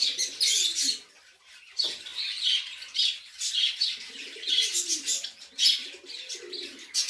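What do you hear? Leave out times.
Fantail pigeons cooing in several bouts of repeated phrases, over a constant high chirping of small birds.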